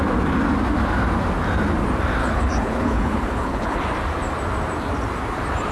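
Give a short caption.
Distant Boeing 747-8F's four GEnx turbofan engines running for takeoff: a steady rumble with a hiss of jet noise.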